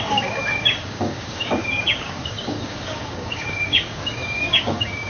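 A bird calling over and over: each call is a short level whistle that flicks sharply upward at its end, given several times, sometimes in quick pairs.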